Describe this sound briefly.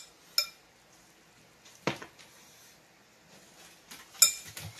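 A utensil clinking and scraping against a glass mixing bowl while shredded chicken is scooped out: a few separate sharp clinks, some with a short ring.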